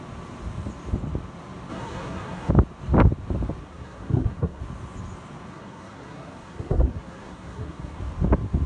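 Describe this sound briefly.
Wind buffeting the microphone in uneven gusts, heard as irregular low rumbling bumps over a steady background hiss.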